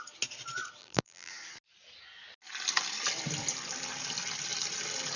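Tap water running steadily into a steel bowl of sliced potatoes in a steel sink, starting about three seconds in. Before it come a few clicks, one sharp click, and a short silence.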